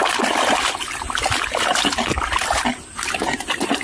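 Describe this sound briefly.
Boots squelching and splashing through the waterlogged mud of a flooded paddy field: a jumble of wet sucks, slaps and sloshes.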